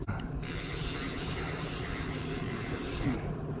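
Trolling reel's clicker (line-out alarm) ratcheting rapidly as a hooked steelhead pulls line off the reel, with a brief stop near the end before it starts again. The steady hum of a small outboard motor runs beneath it.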